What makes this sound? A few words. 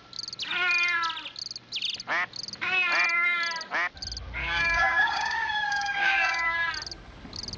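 birds and insects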